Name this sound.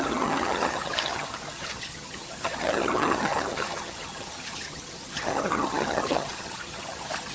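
canoe paddle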